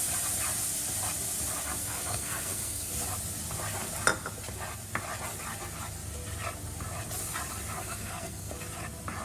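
Mango pulp sizzling in a non-stick pan on medium heat while a spatula stirs it continuously, with light scrapes and taps of the spatula against the pan and one sharper tap about four seconds in.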